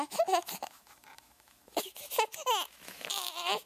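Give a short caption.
Newborn baby crying.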